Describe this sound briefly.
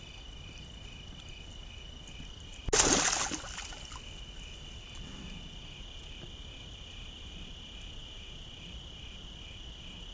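Steady, high chorus of night insects.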